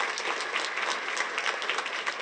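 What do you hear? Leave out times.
Audience applauding.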